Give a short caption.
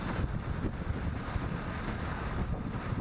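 Wind buffeting the microphone of a moving motorcycle, a steady rush over the sound of road and engine.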